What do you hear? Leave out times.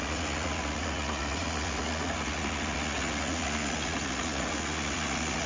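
Heavy diesel engine of earthmoving machinery running steadily with a deep low rumble and a faint wavering high whine above it.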